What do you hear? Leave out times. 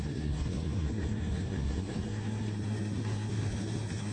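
Loud, steady noise of a Norfolk Southern freight train's cars rolling past close by on the rails.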